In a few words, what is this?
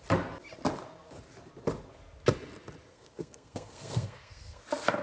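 thunks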